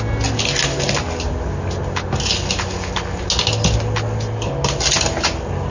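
Plastic slotted spoon stirring chunky potato salad in a plastic mixing bowl: irregular short scrapes and clicks of the spoon against the bowl and the food, over a low steady hum.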